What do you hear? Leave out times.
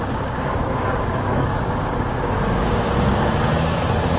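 Mack E7 12-litre inline-six turbo diesel running, its engine speed rising and falling a few times.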